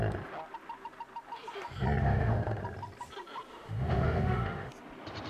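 Big-cat roars, three of them, each about a second long and spaced about two seconds apart.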